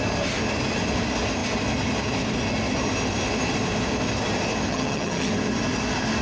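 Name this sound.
freight train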